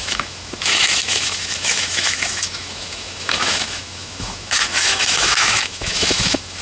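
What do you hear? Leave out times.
Newspaper-print paper wrapping of a small artificial-flower bouquet crinkling and rustling as it is handled, in several short bursts.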